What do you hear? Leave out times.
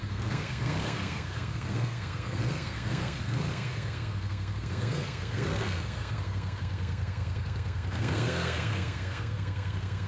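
Honda VTR1000 Firestorm's 996 cc V-twin idling just after an oil and filter change: running well, with no oil leaks.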